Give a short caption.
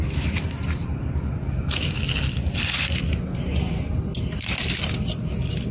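Crickets trilling steadily in a high thin tone over a low hum.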